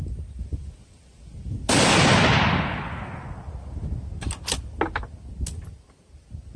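A single shot from a .243 Winchester Savage bolt-action rifle firing a handloaded 70-grain Sierra MatchKing over Varget, about one and a half seconds in, with its report rolling away over about a second and a half. A few sharp clicks follow a couple of seconds later.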